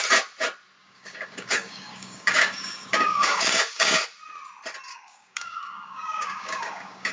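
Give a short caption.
Metal clicks and clinks of hand tools on the nuts and bolts of a Toyota Prado's front suspension, irregular and uneven.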